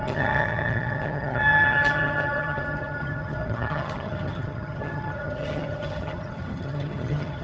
Recording of an early morning call to prayer.
AB stereo recording (17cm) made with Sennheiser MKH 8020 on Sound Devices MixPre-6 II.
Ege Bölgesi, Türkiye